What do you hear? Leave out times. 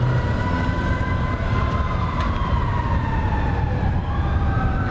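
Fire apparatus sirens wailing: two slow rising-and-falling tones overlapping, over the steady low rumble of idling traffic.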